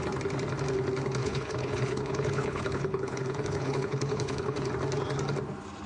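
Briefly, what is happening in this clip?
Electric drain-cleaning spiral machine running, its motor turning the spiral cable in the drain pipe with a steady hum.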